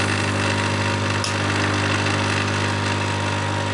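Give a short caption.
Coffee machine brewing into a mug.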